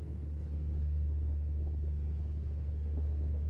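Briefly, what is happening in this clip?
Loud, steady low rumble of a boat's engine on open water, mixed with wind buffeting the microphone.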